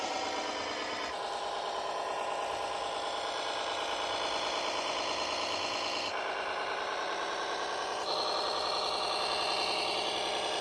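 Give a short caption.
Drive of a remote-control Claas Axion model tractor running under load as it pulls a round baler through sand.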